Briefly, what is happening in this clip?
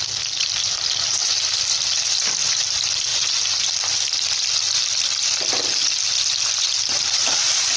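Finely chopped onion frying in hot oil with cumin seeds in a pan: a steady, fairly loud sizzle. A metal spatula stirs it now and then.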